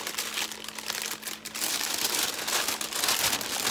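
Striped paper gift bag crinkling and rustling as hands unfold it and open it up, in uneven bursts of handling.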